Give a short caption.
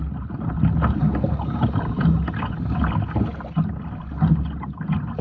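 Kayak on the sea: water splashing and lapping against the hull, with wind on the microphone and many scattered small knocks.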